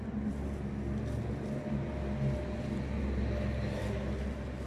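Steady low mechanical hum of an engine or motor running, a little louder in the middle.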